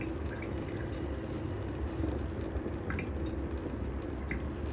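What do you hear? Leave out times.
Thin stream of water trickling from a kitchen faucet into a stainless steel sink, with scattered drips and small ticks throughout.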